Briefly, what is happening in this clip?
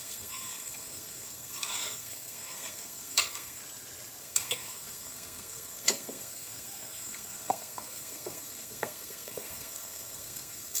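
A metal spoon stirring a red sauce in a metal pan, clinking against the pan now and then, over a steady hiss of food cooking on the stove.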